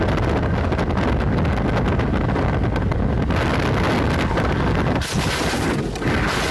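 Wind buffeting a phone's microphone inside a moving car, over steady road and car noise, turning hissier in the last two seconds.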